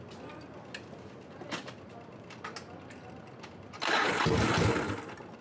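Motorcycle engine starting: about three and a half seconds in it fires with a sudden loud burst and dies away within a second or two, then near the end it fires again and keeps running with an uneven beat. The rider blames the poor start on the carburetor needing adjustment.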